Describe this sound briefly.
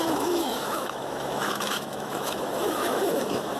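A tent door's coil zipper being zipped closed, with rustling of the tent fabric. The slider has been squeezed tight with pliers, so it now meshes the teeth instead of leaving them split apart.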